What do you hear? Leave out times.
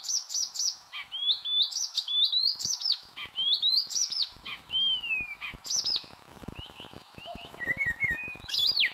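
Wild birds chirping and singing: quick twittering phrases.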